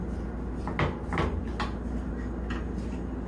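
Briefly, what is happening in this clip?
A few light, irregular knocks and taps of fingertips and a wooden cutting board as pie-crust dough is pressed thin on it, over a steady low hum.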